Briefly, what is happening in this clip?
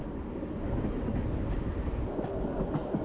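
Metre-gauge train running along the track, a steady rumble with the wheels clicking over the rail joints.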